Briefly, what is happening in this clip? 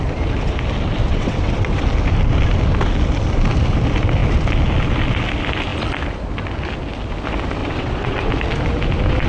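Bicycle ride heard from the bike-mounted camera: a steady rush of wind and rolling tyres, with frequent irregular clicks and crackles from the path and the bike.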